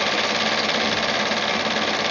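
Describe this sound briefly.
Steady mechanical whirr of a cine projector running, an even hum with no change throughout.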